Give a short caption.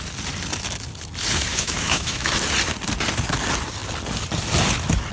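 Large squash and pumpkin leaves rustling and crinkling as a hand pushes through them and moves them aside, louder in uneven spells.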